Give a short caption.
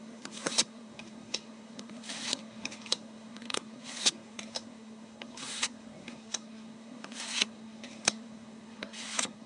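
Pokémon TCG code cards being handled and flipped one after another.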